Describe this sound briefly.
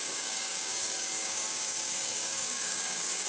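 Wood-Mizer LT15 portable bandsaw mill. A few short knocks and whirs come first.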